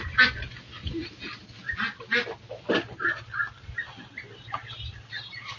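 Domestic ducks quacking in short, scattered calls, with a sharp click just before the end.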